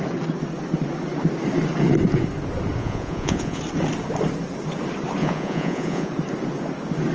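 Wind buffeting the microphone over small waves lapping against breakwater rocks, with one brief louder bump about two seconds in.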